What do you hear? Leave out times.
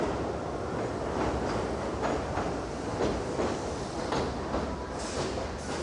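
New York City subway train running on the track.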